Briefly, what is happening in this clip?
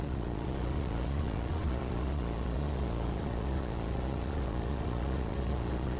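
ATV engine running at a steady, even speed, a constant low drone with no revving, as the machine breaks trail through fresh snow.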